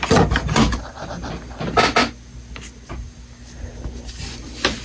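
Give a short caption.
Handling noises: a run of irregular clicks and knocks.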